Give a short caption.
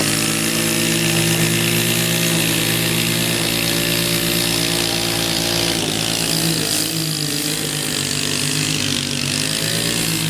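Gas string trimmer running at high throttle while edging along a concrete sidewalk.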